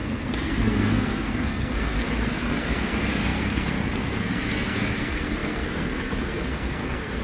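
A car passing along a wet street: engine rumble and the hiss of tyres on wet asphalt, swelling about half a second in and easing off after the middle.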